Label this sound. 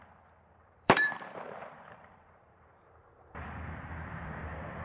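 revolver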